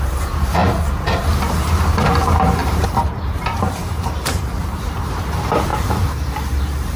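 A cloth rubbing over marble-effect tabletops as they are wiped clean, with a few light knocks of the small tables being touched.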